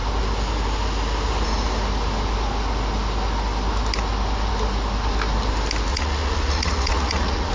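Computer mouse clicking: about eight short, sharp clicks in the second half, over a steady low electrical hum and hiss.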